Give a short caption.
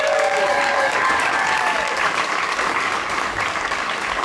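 Crowd applauding.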